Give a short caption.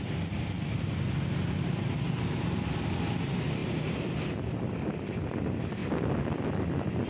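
Scooter and motorcycle engines running in dense street traffic, heard from a moving motorcycle.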